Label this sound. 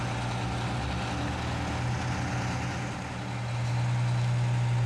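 bus engine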